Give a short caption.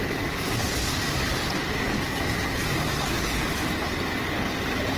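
Milling machine end mill cutting a slot into a steel hex locking nut: a steady machine running noise with a thin, constant high whine.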